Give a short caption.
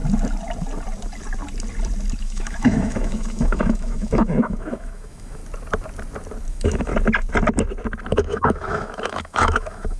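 Muffled underwater noise picked up by a camera in a waterproof housing during a spearfishing swim: a continuous low rumble of moving water, scattered with sharp knocks and clicks.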